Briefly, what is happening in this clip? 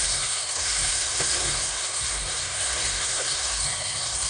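Mutton pieces sizzling in hot oil and masala in a large metal kadhai, a steady hiss throughout, while a metal ladle stirs them in, with a few faint scrapes.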